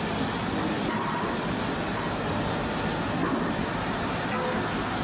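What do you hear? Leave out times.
Industrial sawmill saw cutting lengthwise through a log as spiked feed rollers push it past the blade, a steady noisy running sound.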